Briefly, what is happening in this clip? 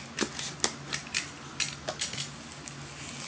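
Snap-off utility knife blade scratching and slitting the cellophane shrink-wrap on a small cardboard box, in an irregular run of sharp scrapes, clicks and crinkles of plastic film.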